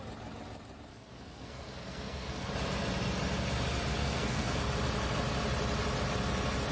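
John Deere 5050E tractor's three-cylinder diesel engine, coupled to a paddy thresher by its PTO shaft, running low and then throttled up about two seconds in. It climbs to a steady higher speed, near 1500 rpm, to drive the thresher.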